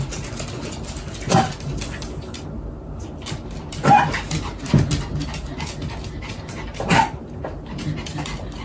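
Dog barking: four short single barks a few seconds apart, the two in the middle loudest.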